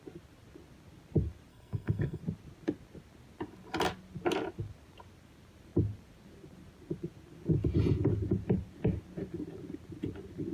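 Scattered clicks, taps and knocks from a Canon 70D DSLR body and a thin pry tool being handled. Two short scrapes come about three and a half seconds in, and a close run of knocks comes around seven and a half seconds in as the camera is turned over in the hands.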